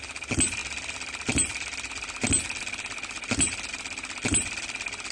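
OKMO B01 model Baker Ball Top Monitor hit-and-miss engine, a 3.6cc single-cylinder four-stroke gasoline engine, running. It fires with a sharp pop about once a second, six times, and coasts on its flywheels between firings with a faint rapid ticking.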